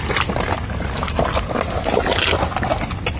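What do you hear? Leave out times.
Hands sloshing and squelching in shallow muddy pond water and wet mud, in irregular splashes.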